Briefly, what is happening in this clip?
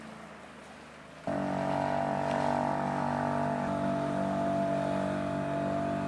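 Small outboard motor on an inflatable dinghy running at speed, a steady engine note.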